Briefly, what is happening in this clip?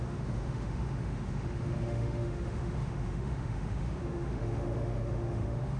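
Car engine and exhaust droning at highway speed with road noise, heard from inside a car.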